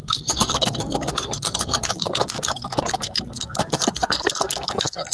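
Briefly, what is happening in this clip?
A person chewing and smacking their lips close to a clip-on microphone while eating rice and fried fish by hand, with many small wet mouth clicks.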